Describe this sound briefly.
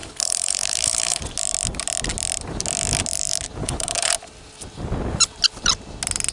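A sheet of lead roofing being pressed and rubbed down over the top of a log, in about five scraping strokes.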